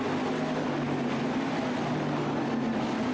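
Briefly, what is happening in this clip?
Dirt-track hobby stock race cars running at speed on the oval, their engines droning steadily together as the field goes by.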